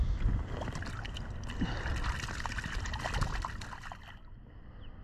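Shallow water splashing and trickling as a small striped bass kicks while held in it at the water's edge, with many short splashes. The splashing dies down about four seconds in.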